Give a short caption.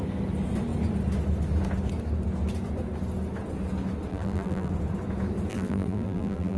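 Nissan Diesel ADG-RA273MAN city bus heard from inside the cabin.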